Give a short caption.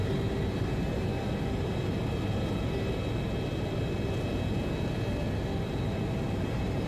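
Helicopter engine and rotor noise heard inside the cabin in flight: a steady, loud rumble with a few faint, steady whining tones above it.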